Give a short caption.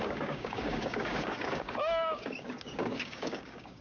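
A team of horses trotting and pulling a wooden covered wagon.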